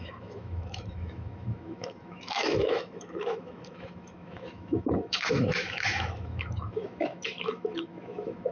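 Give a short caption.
Golgappa (panipuri) being eaten close to the microphone: crisp fried atta puris filled with spicy green water are bitten and chewed.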